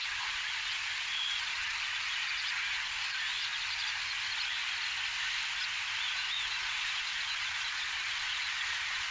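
Far Eastern curlews calling: scattered short whistled notes over a steady hiss, with a louder call near the end.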